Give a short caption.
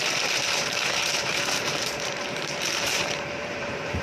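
Thin plastic rustling and crinkling in several short bursts as a gloved hand handles slices of soft white bread.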